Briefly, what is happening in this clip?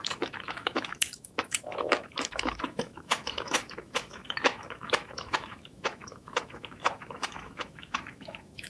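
A person chewing spicy sauce-coated food with the mouth closed, close to the microphone: dense clicking chewing sounds with a few short pauses.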